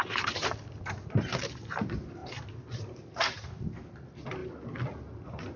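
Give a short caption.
Classroom sounds while students copy notes: scattered taps, clicks and rustles of pencils, paper and people shifting.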